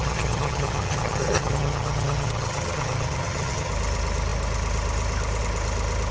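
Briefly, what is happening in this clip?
Mauldin 1500 asphalt paver's diesel engine running steadily.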